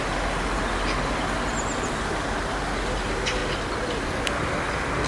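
Steady low outdoor background rumble with faint, brief chirps of small birds scattered through it.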